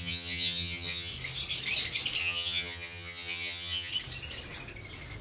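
Many caged lovebirds chattering together: dense, rapid, overlapping high chirps that grow a little quieter near the end.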